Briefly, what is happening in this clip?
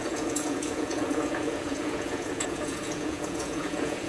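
Steady crackling hiss of a fireplace video playing on a laptop, with scattered faint pops.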